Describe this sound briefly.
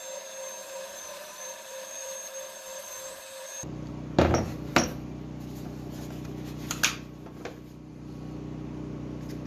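Oscillating spindle sander running as a walnut piece is sanded against its drum, heard as a faint, steady whine with a high tone on top.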